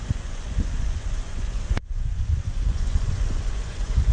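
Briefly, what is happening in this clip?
Wind buffeting the camera microphone.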